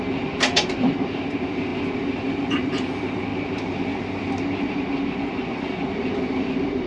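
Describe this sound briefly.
A Class 150 diesel multiple unit running along the line: a steady diesel engine drone and wheel-on-rail rumble, with occasional sharp clicks.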